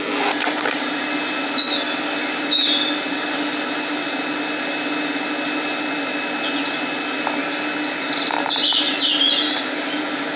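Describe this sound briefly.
South West Trains Class 450 Desiro electric multiple unit pulling out of the station: a steady electrical hum.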